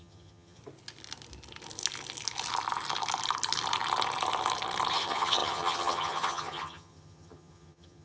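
Hot water poured from a kettle into a mug of instant coffee, a steady splashing stream that builds about one and a half seconds in and stops about six and a half seconds in. A click and a short burst of noise follow near the end.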